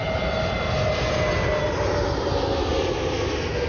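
Jet airliner, a British Airways Airbus A320, passing low overhead on landing approach: steady engine and air noise with a whistle that slowly falls in pitch as it goes by.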